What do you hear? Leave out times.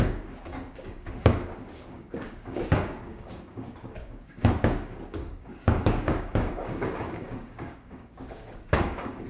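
Bare-fisted punches and kicks landing on a Dripex free-standing punching bag.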